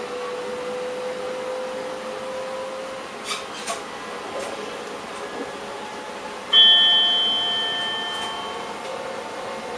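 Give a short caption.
Electric train cab running.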